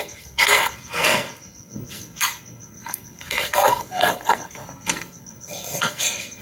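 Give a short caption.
Metal spoon clinking and scraping against a plastic bowl and dishes as manioc flour is scooped and sprinkled over fried pork ribs.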